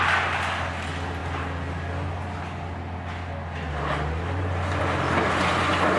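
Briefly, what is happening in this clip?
Diesel engine of a Hitachi ZX870-3 high-reach demolition excavator running steadily.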